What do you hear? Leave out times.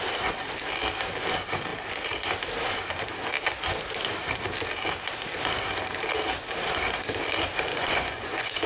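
A 1-inch auger bit in a hand brace boring into wood: a continuous crackle and crunch of wood fibres being sheared, with many small sharp clicks as the shavings curl up out of the hole.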